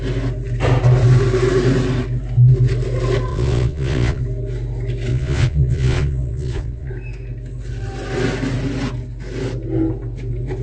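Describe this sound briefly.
Bare hand scraping and digging through thick, soft freezer frost: irregular crunching and rasping with many small crackles, over a steady low hum.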